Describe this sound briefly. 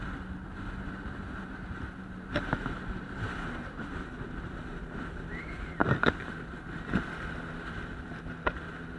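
Yamaha WaveRunner jet ski running at speed, heard from on board.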